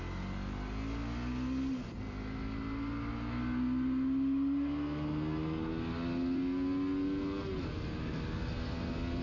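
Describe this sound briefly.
Bajaj Pulsar NS200's single-cylinder engine at full throttle.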